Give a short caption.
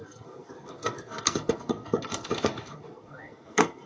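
Screwdriver working the screws out of a blender's plastic motor base, with irregular small clicks, scrapes and a few sharper knocks of metal on plastic as the housing is handled.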